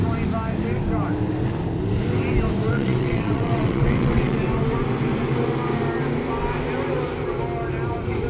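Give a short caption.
Several dirt-track stock-car engines racing together, their revs rising and falling as the cars go through the turns and down the straights.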